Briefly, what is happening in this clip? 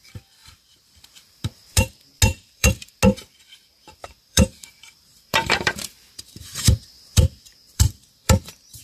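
Bamboo being chopped with a hand blade.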